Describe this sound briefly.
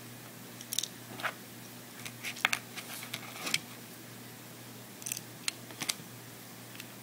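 Plastic LEGO bricks clicking and knocking as a LEGO puzzle box is handled and its pieces pulled out and pushed back in: a scatter of short, sharp clicks.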